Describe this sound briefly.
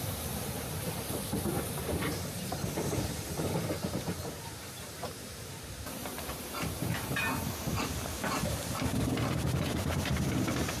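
Narrow-gauge steam locomotive Sir Haydn, the Talyllyn Railway's 0-4-2 saddle tank No. 3, hissing steam from around its cylinders and chuffing as it moves off along the line.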